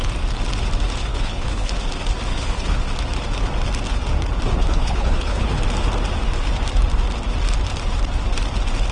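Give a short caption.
Steady road and rain noise inside a 2010 Toyota Camry at highway speed on a rain-soaked interstate: tyres hissing on the wet pavement over a low rumble, with rain hitting the windshield.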